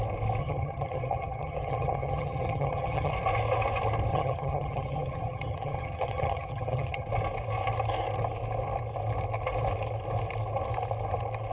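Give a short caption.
Steady wind and road noise on a bicycle-mounted camera while riding a road bike, a continuous low rumble with a few faint knocks.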